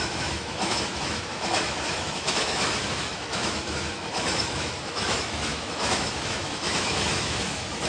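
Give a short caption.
Cars of a CSX intermodal freight train rolling past at speed, a steady rumble of steel wheels on rail with a continual clickety-clack of wheels passing over rail joints.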